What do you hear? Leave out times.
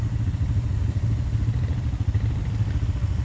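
Honda four-wheeler (ATV) engine running, a steady low drone with a few faint clicks over it.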